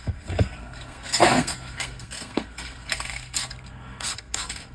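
Light clicks, taps and knocks of a plastic tray holding a silicone dice mold being handled and set down, the loudest about one and a half seconds in.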